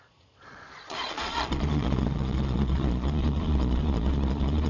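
Yamaha XV1600 Wild Star's V-twin engine being started on the electric starter. A brief crank comes about a second in, the engine catches almost at once and settles into a loud, steady idle.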